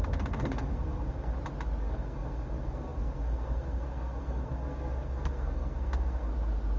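Mazda 3 climate-control temperature dial clicking through its detents as it is turned down: a quick run of about ten clicks, then a few single clicks. Under it runs the car's steady low hum.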